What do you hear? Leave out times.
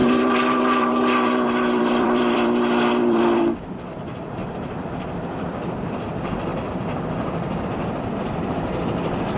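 Southern Pacific 4449, an oil-fired steam locomotive, running at speed. Its steam whistle sounds several tones at once.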